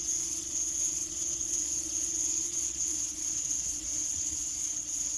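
Boat motor running steadily at trolling speed, an even hum with a high whine over a low rumble.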